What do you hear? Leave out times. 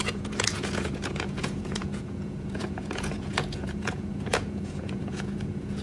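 Two-colour origami paper being folded and creased by hand: soft, irregular crinkling and rustling, with frequent sharp crackles as folds are pressed flat. A faint steady hum runs underneath.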